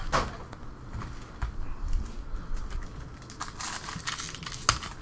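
A 2015-16 O-Pee-Chee Platinum hockey card pack being torn open by hand: its wrapper rustles and crinkles, with a few sharp crackles, the loudest in a cluster near the end.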